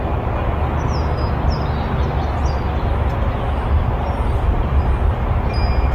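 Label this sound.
wind chime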